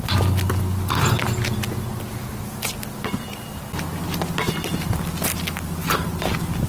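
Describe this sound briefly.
Basketball bouncing on an asphalt court and knocking against the hoop during a dunk, with sneaker footsteps: a scattered series of sharp knocks and thuds over a low steady hum.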